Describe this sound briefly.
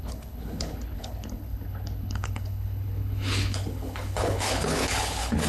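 Unboxing handling noise: packaging and small plastic parts being picked up, rustled and set down in a foam tray.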